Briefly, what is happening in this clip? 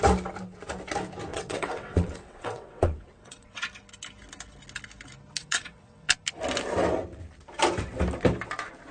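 Hand disassembly of a sheet-metal equipment chassis: a screwdriver turning quarter-turn panel fasteners.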